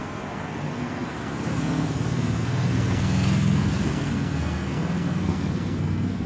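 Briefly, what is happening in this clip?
A vehicle passing by.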